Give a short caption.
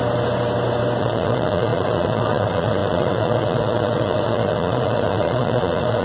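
Consul CWG12 top-load washing machine spinning its basket: a steady motor hum with a constant tone.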